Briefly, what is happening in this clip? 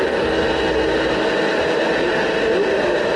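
Steady whirring hiss of a small electric fan, with faint steady motor whine tones running through it.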